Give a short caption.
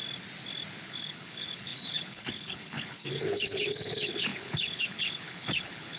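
Outdoor nature ambience: many small birds chirping, over a faint steady pulsing tone like insects.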